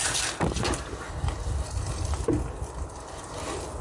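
A goat bumping into the camera: a sharp knock about half a second in and a softer one about two seconds later, over a low rumble of the camera being jostled.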